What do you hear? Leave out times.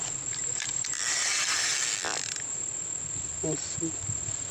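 Steady high-pitched insect drone from the reeds.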